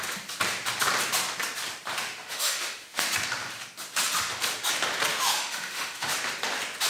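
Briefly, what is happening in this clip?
Bare feet stepping, shuffling and pivoting on gym mats.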